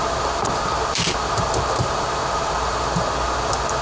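Two short computer mouse clicks, a faint one and then a louder one about a second in, the louder one the click sound that the screen recorder adds, over a steady low hiss.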